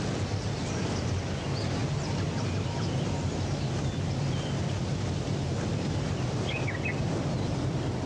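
Steady low outdoor rumble of wind-like field ambience, with a few faint high chirps near six and a half seconds in.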